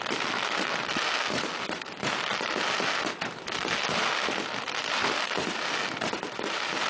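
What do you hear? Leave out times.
Aerial firework shells bursting in quick succession, a dense barrage of overlapping bangs with continuous crackling from the bursting stars.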